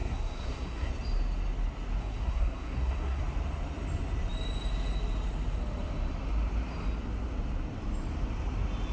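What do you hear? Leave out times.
City traffic under an elevated road: a steady low rumble of engines and tyres.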